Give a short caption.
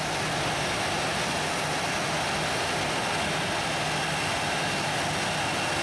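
Steady jet noise from a parked Airbus A319 airliner: a high whine over a constant rush.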